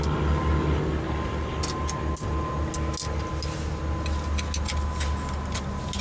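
Scattered small metallic clicks and clinks as a chrome VW bus jail bar and its end brackets are handled and set against the window frame, over a low steady hum.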